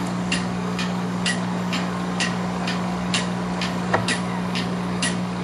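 Regular light ticking, about two ticks a second, over a steady low electrical hum.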